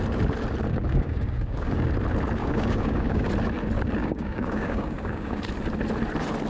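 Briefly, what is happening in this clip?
Electric enduro mountain bike being ridden over rough trail: a steady rush of wind and tyre noise on the helmet or bike-mounted microphone, with constant small rattles and knocks from the bike.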